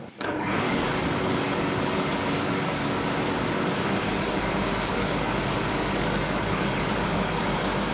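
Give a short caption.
A 15 HP three-phase induction motor started through a star-delta starter.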